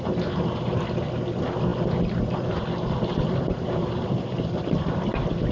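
Countertop dishwasher running its wash cycle: a steady pump hum under the rush of water from its top and bottom spray arms hitting the door and dishes. A few sharp knocks come near the end.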